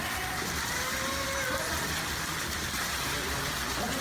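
Pool water sloshing and lapping as a person is lowered backward into it, with faint voices behind.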